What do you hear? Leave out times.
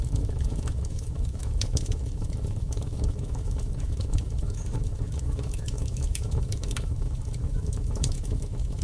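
Fire crackling: irregular sharp pops and snaps scattered over a steady low rumble.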